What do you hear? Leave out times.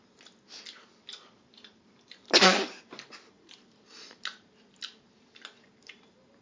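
Close-up chewing and mouth noises from someone eating a soft chocolate-topped pastry: irregular wet smacks and clicks with a few louder bursts.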